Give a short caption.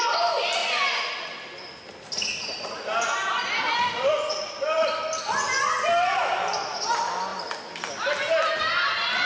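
Basketball bouncing on a hardwood court during live play, with players calling and shouting over it. The sound carries the boomy reverberation of a large sports hall.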